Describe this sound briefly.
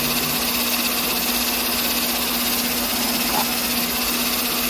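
Steady low electrical hum over a constant hiss.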